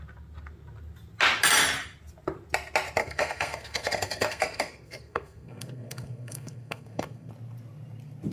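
Flour-dusted metal tart pan being shaken and tapped against the countertop to spread the flour and knock out the excess: a loud rattling rush about a second in, then a quick run of taps for a few seconds.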